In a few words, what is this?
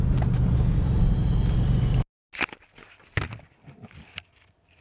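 car engine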